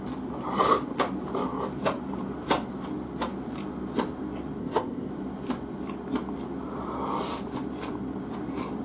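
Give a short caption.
Close-up eating sounds: chewing of salt-grilled flounder and rice, with scattered light clicks of chopsticks against the plate and bowls.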